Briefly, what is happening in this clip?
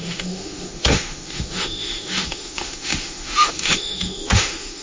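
Machete blade striking bamboo in sharp chops.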